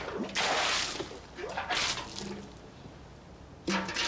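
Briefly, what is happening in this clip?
Water splashing over a heap of black river pebbles in several uneven bursts.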